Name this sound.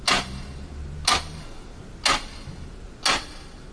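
wall clock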